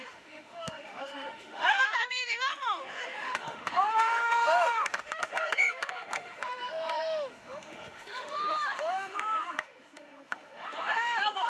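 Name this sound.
shouting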